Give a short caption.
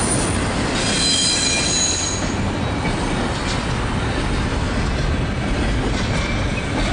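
Double-stack intermodal freight cars rolling past on steel rails: a steady rumble of wheels with brief high-pitched wheel squeals now and then and a clickety-clack over rail joints.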